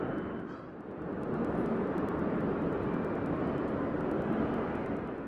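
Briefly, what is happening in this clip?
Steady ambient roar of a crowded indoor shopping-mall atrium: many people's voices blended into a wash with no single voice standing out.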